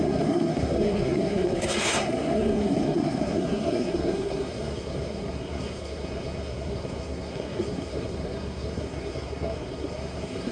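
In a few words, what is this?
spatula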